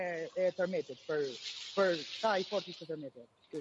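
A person speaking, with a steady hiss behind the voice from just after the start until about three seconds in.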